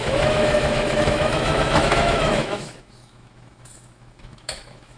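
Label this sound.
sewing machine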